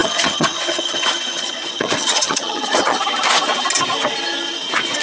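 Scattered light knocks and taps as a plywood panel is handled and marked out with a pencil and a metal square.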